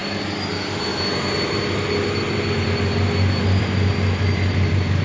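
Road traffic: motorcycle and vehicle engines running steadily nearby, with a low hum and a thin, steady high-pitched whine above it.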